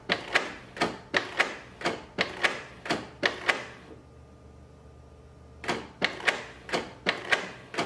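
Canon inkjet printer's mechanism clicking and clacking in a steady rhythm, about three sharp clicks a second, stopping for about two seconds in the middle before starting again.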